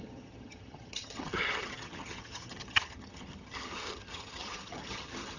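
Plastic courier mailer bag rustling and crinkling in irregular bursts as it is handled and a case is pulled out of it, with one sharp click about two and a half seconds in.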